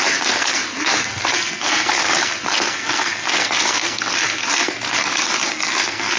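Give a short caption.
A crowd clapping steadily and continuously, many hands at once, with voices mixed in.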